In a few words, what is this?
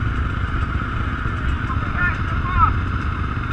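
motorcycle engine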